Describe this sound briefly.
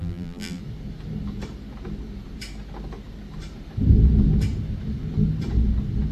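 Thunder during a rain shower.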